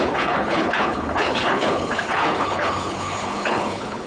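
Hoki 800 steel hopper wagons of a slow freight train rolling past, clanking and knocking irregularly several times a second over a low rumble.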